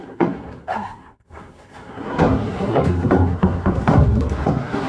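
Knocks and thuds from an arm-wrestling table as two men strain against each other in a bout, a few sharp knocks in the first second, then a denser stretch of knocking and rattling from about two seconds in.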